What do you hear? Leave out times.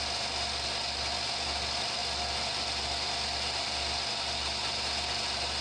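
Film projector running: a steady mechanical whir with a constant high whine and a fast, even low pulsing from the motor and film drive.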